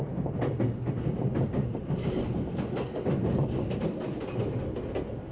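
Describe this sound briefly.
Inside the cabin of an E353-series electric limited express train running at speed: a loud rumble with rattling and clattering from the wheels on the track.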